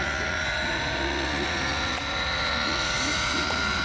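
Air Bike ultralight's engine and propeller running steadily at high power during its take-off run on grass. A sharp click comes about two seconds in.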